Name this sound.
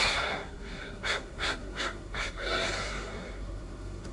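gym ambience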